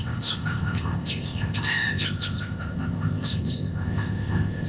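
Small birds chirping, many short high chirps, over a steady low hum.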